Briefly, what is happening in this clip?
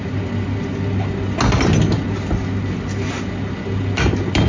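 Motorcycle drive chain being worked back onto the rear sprocket of a Yamaha TW200.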